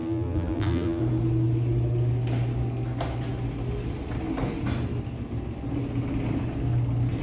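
Linear LDCO850 garage door opener running through a force-setting cycle, its motor giving a steady low hum as it raises the sectional door, with several sharp clicks along the way. It runs quietly.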